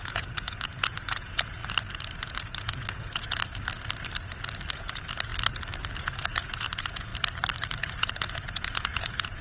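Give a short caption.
Raindrops hitting the camera in a rapid, irregular ticking, over the steady low sound of a Honda XR150 motorcycle running at road speed with wind and tyre spray on the wet road.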